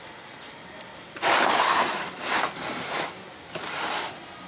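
Engine crankcase half scraping and rubbing as it is turned on the plastic crate it rests on. It comes in four noisy bursts over about three seconds, starting about a second in, the first the loudest.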